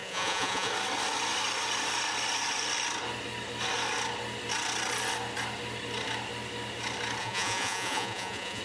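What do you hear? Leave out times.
Wood lathe spinning a thin lacewood spindle while a hand-held turning tool cuts it: a steady scraping hiss of the cut over the lathe motor's hum, broken by many brief pauses as the tool comes off the wood.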